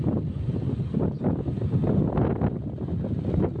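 Wind buffeting the microphone: a loud, irregular, gusty low rumble.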